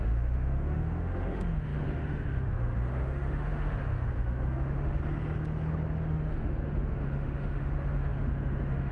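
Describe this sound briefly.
Motorcycle engine running under way.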